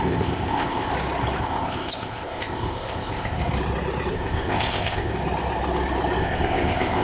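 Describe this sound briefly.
BEML bulldozer's diesel engine running steadily.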